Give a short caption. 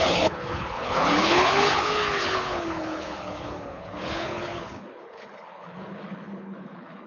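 Drift cars' engines revving up and down in long swells as the cars slide, with loud bursts of tyre squeal.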